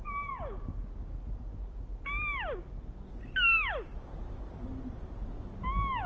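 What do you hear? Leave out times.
Elk mews.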